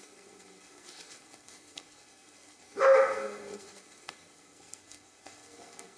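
A dog barks once, a single short loud bark about three seconds in.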